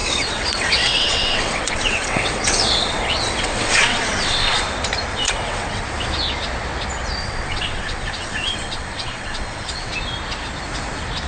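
Outdoor ambience with faint bird chirps over a low rumbling noise that swells and fades every second or two, and a single sharp click about five seconds in.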